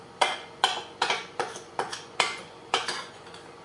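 Metal spoon scraping and clinking against a glass mixing bowl, about nine quick strokes, as the last of the muffin batter is scraped out of the bowl.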